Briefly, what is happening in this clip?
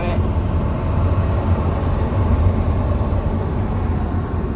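Steady low rumble of a car driving on a city street, heard from inside the cabin: engine and tyre noise at an even level.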